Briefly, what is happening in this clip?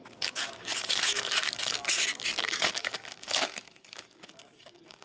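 Foil wrapper of a 2013-14 Panini Select hockey card pack being torn open and crinkled.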